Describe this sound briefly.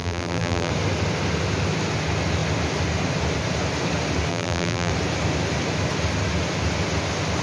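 Heavy rain falling steadily: an even hiss.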